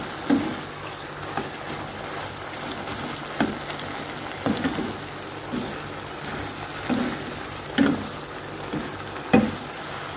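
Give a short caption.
Minced pork and vegetables sizzling in a nonstick wok as a wooden spatula stirs them, scraping and knocking against the pan now and then.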